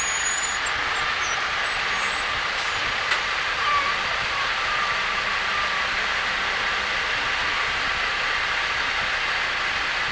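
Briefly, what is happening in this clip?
Steady, even outdoor background noise, a hiss-like wash with no distinct sounds standing out.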